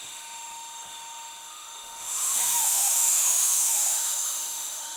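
Hobby servo motors in a 3D-printed InMoov humanoid robot's arms and hands whirring for about two and a half seconds as the robot moves into a palms-up giving gesture. The whir starts about two seconds in and fades out near the end, over a faint steady high whine.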